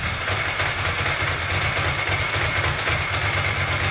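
Ducati ST4's V-twin engine running at a steady idle with a pulsing rumble, newly brought back to life after three years laid up. It is switched off at the very end.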